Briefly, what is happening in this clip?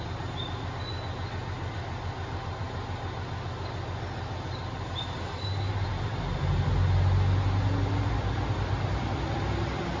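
Diesel railcar train of the Chizu Express HOT7000 series running at the platform with a low, pulsing engine rumble.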